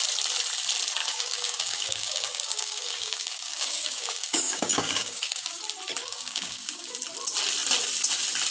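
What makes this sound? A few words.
frying food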